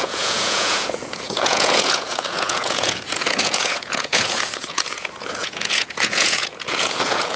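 Pink butcher paper crinkling and rustling as gloved hands roll and fold it tightly around a piece of smoked meat, a dense run of irregular rustles and sharp crackles.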